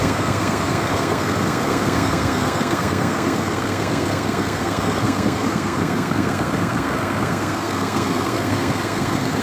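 Tractor engine running steadily while the tractor drives along a road, heard close to its upright exhaust stack.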